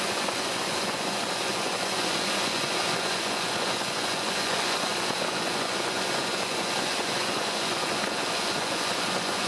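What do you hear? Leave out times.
DJI S1000 octocopter's motors and propellers in flight, heard through the camera slung beneath it.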